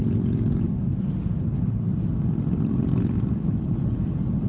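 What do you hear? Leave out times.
Car cabin noise while driving at motorway speed: a steady low rumble of engine and tyres on the road.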